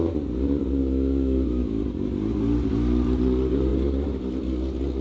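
Kawasaki ZX-6R 636 inline-four engine running at low revs, with a short rev right at the start and an uneven, wavering note as the bike pulls away. It is misfiring on two cylinders, because the spark plug leads went back in the wrong order after a quick shifter install, and it sounds like a Ninja 250.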